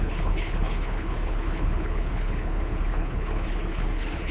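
Heavy diesel engine idling steadily, a low, even hum.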